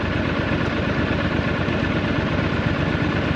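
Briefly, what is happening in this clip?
Triumph Scrambler 1200 XC's parallel-twin engine idling steadily, with no revving.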